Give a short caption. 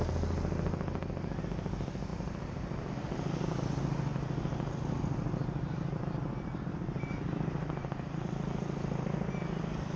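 A steady low engine drone whose pitch shifts slowly up and down, over a constant noisy haze.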